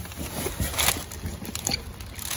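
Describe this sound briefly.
Plastic rubbish bags crinkling and cardboard boxes scraping as the contents of a dumpster are rummaged through by hand.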